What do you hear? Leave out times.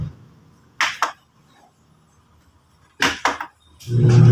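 About five sharp button clicks on a Sony Shake-X10D mini hi-fi system's control panel.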